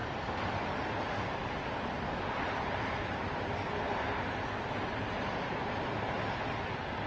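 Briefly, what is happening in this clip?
Steady highway traffic on rain-wet pavement.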